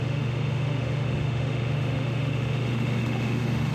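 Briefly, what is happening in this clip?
Steady low hum of the ventilation fans inside the submarine.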